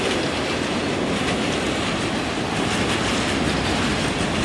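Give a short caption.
Enclosed autorack freight cars rolling past at close range, steel wheels running over the rails with a steady, loud rumble and clatter.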